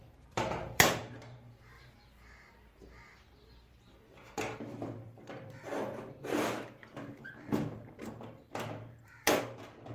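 Hand pop-rivet gun being squeezed repeatedly while setting a rivet in a hacksaw frame: metal clicks and sharp snaps, the loudest about half a second in and near the end, with rasping creaks from the tool's handles between them.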